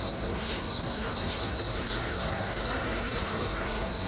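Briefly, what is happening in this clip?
A bird giving a series of harsh calls, about half a dozen evenly spaced, over outdoor background noise.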